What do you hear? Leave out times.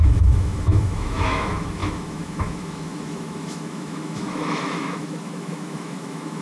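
Pots and dishes clattering and knocking at a kitchen sink.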